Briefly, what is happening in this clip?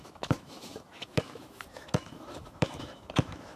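Basketball dribbled on a hard court.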